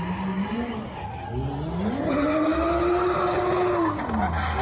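Drift car's engine revving hard while tyres screech: the engine's pitch climbs about one and a half seconds in, holds high, then falls and starts climbing again near the end.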